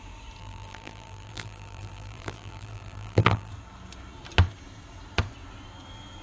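About five sharp clicks and knocks of small hard objects being handled, the loudest a double knock about halfway through and a single one about a second later, over a steady low hum.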